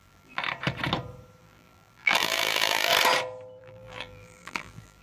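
Brushless cordless 1/2-inch impact wrench hammering for about a second, loosening a wheel lug nut. A few short clicks and rattles come before it, and a fading ring follows it.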